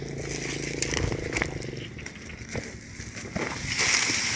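Footsteps crunching through dry leaf litter and brushing past low plants, with scattered crackles and snaps of twigs underfoot. A steady high hiss comes in near the end.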